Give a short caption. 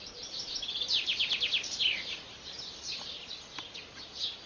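Songbirds singing: a steady run of short, high chirps and calls.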